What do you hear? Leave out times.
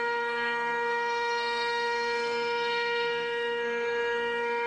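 Sentry 15V2T outdoor warning siren sounding at full speed: a loud, steady two-tone chord that holds its pitch without rising or falling.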